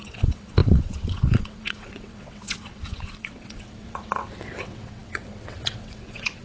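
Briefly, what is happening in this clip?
Close-miked eating of a curried fish head by hand.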